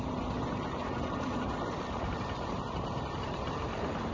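Motor scooter engine running steadily during the ride, under a constant low rumble of road and wind noise.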